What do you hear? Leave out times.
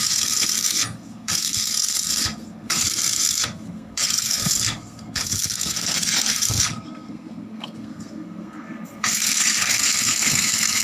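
Electric arc welding on a steel flat-bar frame: the arc crackles and sizzles in one long run.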